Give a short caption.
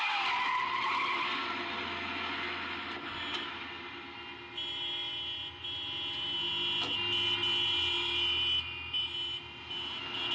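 A car braking hard, its tyres skidding and squealing.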